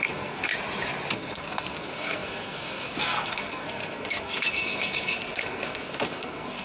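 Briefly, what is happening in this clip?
Socket wrench driving a helical earth anchor into the ground by hand.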